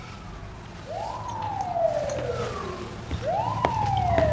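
Emergency vehicle siren wailing: two cycles that each rise quickly in pitch and then fall slowly, over a low steady hum.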